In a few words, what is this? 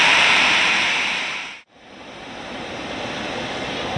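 rain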